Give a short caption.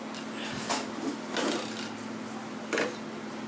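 Plastic toy pots, pans and utensils clattering and clicking irregularly as a small child handles a toy kitchen set, with several louder knocks among lighter clinks.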